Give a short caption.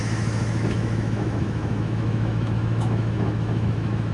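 Pickup truck's V8 engine idling steadily through a muffler-deleted exhaust pipe.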